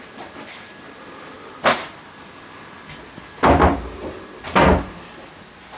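Window casement being handled, knocking against its frame in three sharp clunks about one and a half, three and a half and four and a half seconds in; the middle one is a quick double knock.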